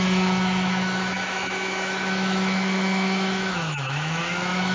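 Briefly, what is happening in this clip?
Electric orbital sheet sander running against the edges of an oak board: a steady motor hum with a rasping hiss on top.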